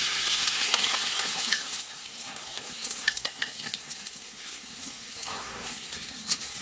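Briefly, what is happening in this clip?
Wood fire crackling in a clay stove.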